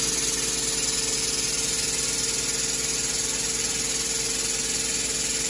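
Hydraulic shop press pump running steadily, a loud even hiss with a hum and a fast pulse underneath, as the ram presses down on a bent steel sprayer boom link to straighten it.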